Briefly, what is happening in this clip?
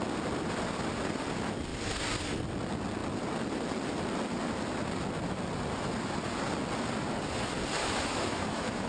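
Sea-Doo personal watercraft under way: a steady rush of wind buffeting the microphone and water sweeping past the hull.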